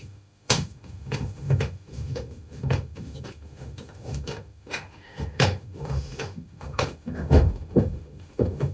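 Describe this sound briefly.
Worm-drive hose clamp on a rubber pipe coupling being tightened with a hand driver: a string of small clicks and knocks as the screw turns.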